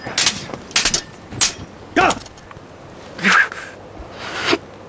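Swords clashing in a quick run of about five sharp strikes, one leaving a brief metallic ring, followed by a man grunting twice.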